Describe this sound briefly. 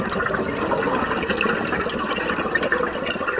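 Scuba diver breathing through a regulator underwater.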